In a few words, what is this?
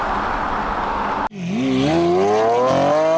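car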